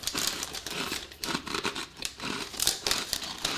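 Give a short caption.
Snack bag of protein puffs crinkling as it is pulled open and a hand rummages inside it, an irregular run of crackles.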